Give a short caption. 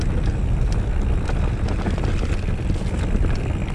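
Mountain bike ridden fast along a dirt forest singletrack, heard from the bike: a steady low rumble of wind and tyre noise, with scattered rattles and clicks from the bike over the bumps.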